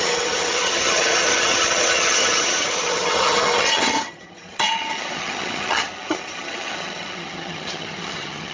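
A horizontal metal-cutting bandsaw runs with a steady hum, its blade cutting through steel tubing. About three and a half seconds in, the sound stops with a sharp metallic clank. Two more sharp metal knocks follow.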